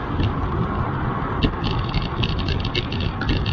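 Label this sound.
bicycle freewheel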